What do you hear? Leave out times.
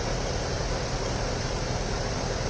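Engine idling steadily: a constant low hum that does not change.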